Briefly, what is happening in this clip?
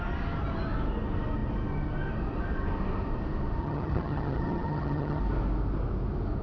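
Mack Rides wild mouse car being carried up the vertical elevator lift: a steady, loud mechanical rumble with a faint high whine from the lift machinery.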